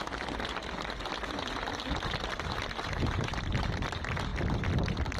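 A large crowd applauding, a dense, steady patter of many hands clapping.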